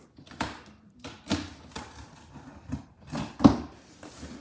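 A knife slitting the packing tape on a cardboard box and the cardboard flaps being pulled open: a handful of short scraping, rasping strokes, the sharpest about two-thirds of the way through.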